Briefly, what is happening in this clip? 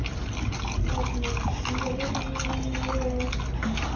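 Pit bull eating raw meat from a metal bowl: wet chewing and smacking, heard as a dense run of small clicks.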